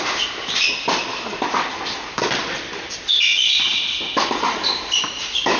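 A tennis serve followed by a rally: sharp racket hits and ball bounces on an indoor hard court every second or so, echoing in a large hall. Short high squeaks, typical of tennis shoes on the court, join in from about halfway.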